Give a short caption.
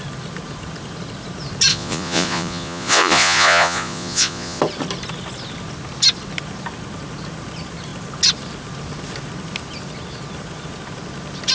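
Fish and fishing tackle being handled by hand: scattered light clicks and knocks.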